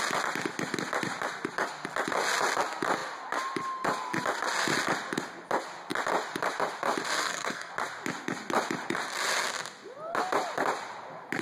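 Aerial fireworks going off in a rapid barrage: many sharp bangs and crackles, several a second, from shells bursting overhead.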